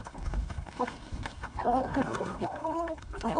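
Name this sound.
chicken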